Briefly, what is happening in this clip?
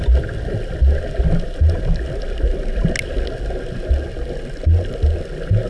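Muffled underwater sea sound picked up by a submerged camera in its waterproof housing: low sloshing and gurgling with irregular dull thumps.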